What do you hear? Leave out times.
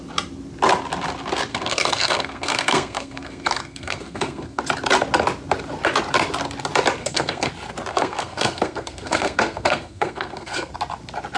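Plastic packaging rustling and crinkling, with irregular sharp clicks and scrapes as a plastic tray and cardboard box are handled during the unboxing of a diecast model airliner.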